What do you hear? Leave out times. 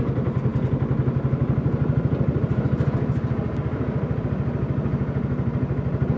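Vehicle engine running steadily while driving, heard from inside the cabin, its pitch shifting a few times with speed.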